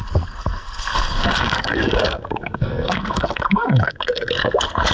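Sea water splashing and bubbling around a camera as a freediver slips off the boat and goes under, the sound dulled and gurgling once the camera is underwater. A brief falling sound comes about four seconds in.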